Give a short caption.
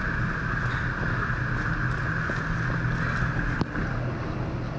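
Outdoor street traffic: a steady rumble and hiss.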